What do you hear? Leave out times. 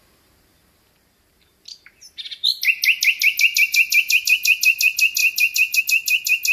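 Common nightingale singing: a short phrase of rapid notes, a pause.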